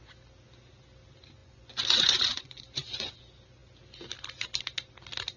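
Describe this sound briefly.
Trading cards being handled by hand.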